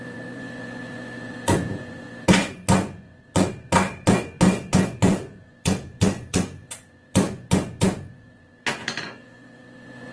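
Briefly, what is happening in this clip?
Small hammer striking the cut-off handle of a silverware spoon, bending it into a small S shape because the handle is too thick to bend by hand. The strikes are sharp and metallic and come in quick runs of five to ten, with short pauses between runs.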